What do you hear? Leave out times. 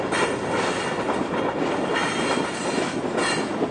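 Subway train running on the rails, its wheels squealing at times in a few short high screeches, the rumble slowly fading.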